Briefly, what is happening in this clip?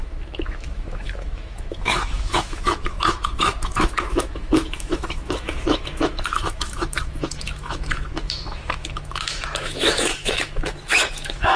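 Close-miked eating of soy-sauce-marinated shrimp: biting and chewing, with wet mouth noises and a dense, continuous run of clicks and crackles.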